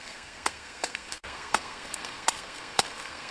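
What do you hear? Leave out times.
Machete cutting the rind off a pineapple.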